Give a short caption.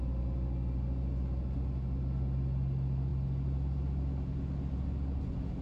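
Scania N230UD double-decker's five-cylinder diesel engine heard from inside the lower deck while the bus is under way. Its low drone shifts pitch in steps several times, with a fainter whine above it.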